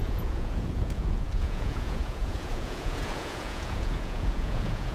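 Wind buffeting the microphone over the rush of water past the hull of a Contessa 35 sailing yacht driving hard through rough sea, with a louder wash of water about three seconds in.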